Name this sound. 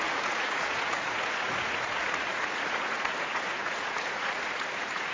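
audience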